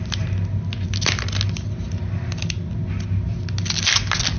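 Foil wrapper of a trading-card pack being crinkled and torn open by hand. Scattered small crackles give way to a sharp crack about a second in, then a dense burst of tearing and crinkling near the end.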